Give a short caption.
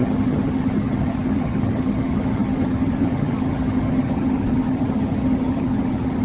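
Steady machinery drone: a constant, unchanging hum over a rushing noise.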